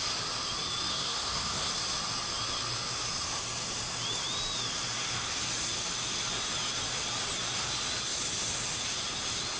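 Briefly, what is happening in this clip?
High-speed dental handpiece drill whining steadily as it cuts tooth, with a hiss of suction and spray.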